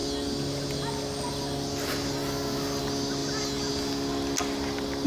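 A faint, steady hum holding one pitch throughout, with a single sharp click near the end.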